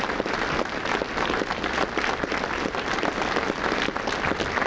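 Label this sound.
applause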